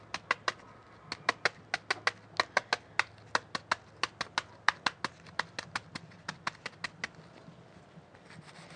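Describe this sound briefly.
A kitchen knife cuts a white onion held in the hand.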